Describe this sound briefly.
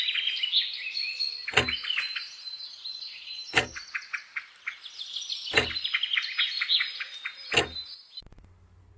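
Small birds chirping and twittering without pause.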